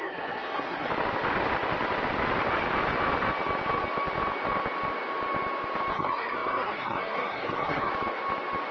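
FPV quadcopter's motors and propellers whining in flight, heard through the onboard camera, with wind buffeting the microphone. The whine steps up in pitch about two and a half seconds in as the throttle rises, then holds steady.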